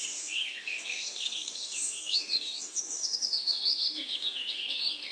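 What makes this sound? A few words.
birds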